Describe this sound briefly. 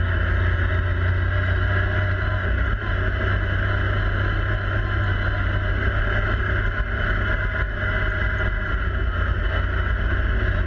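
Yamaha YXZ1000R SS side-by-side's three-cylinder engine running steadily under way, heard from inside the cab, its pitch dipping and rising a little a few times as the throttle eases and picks up.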